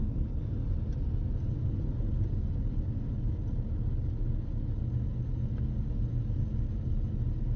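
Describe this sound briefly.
Steady low rumble of a car's tyres and engine heard from inside the cabin while driving at highway speed.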